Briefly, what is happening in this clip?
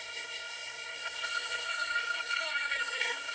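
Bandsaw fitted with a narrow blade cutting the curves of a solid-wood guitar body, a steady whine under a loud rasping cut.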